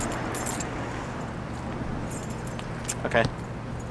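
Light metallic jingling in two short bursts, about half a second in and again past two seconds, over steady background hum.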